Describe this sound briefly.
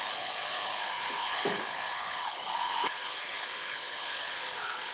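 Electric drill with a hole saw boring round holes through a wooden wall; the motor's whine rises and falls in pitch as the saw loads up in the cut.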